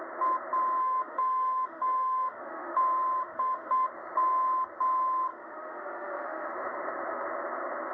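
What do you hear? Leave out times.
Morse code (CW) tone of about 1 kHz from a Tecsun H-501x shortwave receiver in upper-sideband mode, sending the letters NJDM over steady band hiss.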